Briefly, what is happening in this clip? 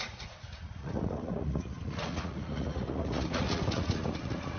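Autocar recycling truck with an Amrep automated side-loader working at the curb: its engine runs and repeatedly revs up and down as the hydraulic arm works.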